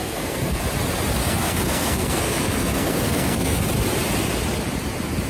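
Wind rushing over the microphone of a camera carried on a moving bicycle: a steady roar with an unsteady low rumble that swells and dips.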